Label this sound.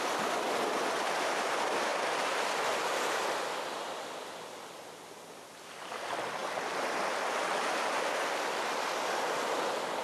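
ocean waves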